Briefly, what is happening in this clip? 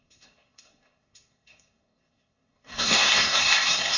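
A few faint light clicks.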